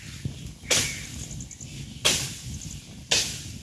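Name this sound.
fire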